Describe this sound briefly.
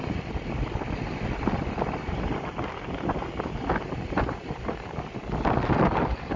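Wind buffeting the microphone over the rumble of a moving vehicle, with scattered irregular crackles.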